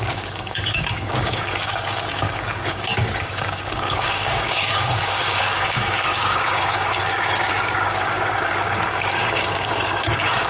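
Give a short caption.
Goat meat frying in tomato purée in an enamelled pot, a steady sizzle. A metal spoon stirs it.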